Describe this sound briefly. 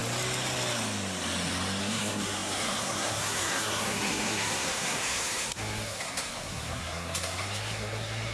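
UAZ off-road vehicle's engine revving up and down repeatedly as it crawls through a muddy creek.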